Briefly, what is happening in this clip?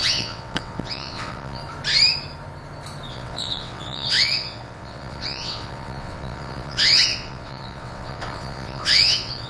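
Gibboso (Spanish Gibbous) posture canary calling in a cage.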